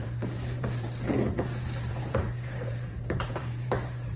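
Plastic Ninja Creami pint containers being slid around and set down on a granite countertop: a series of irregular knocks and scrapes over a steady low hum.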